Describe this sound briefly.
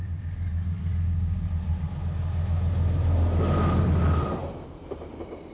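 Diesel locomotive of a passenger train coming out of a tunnel.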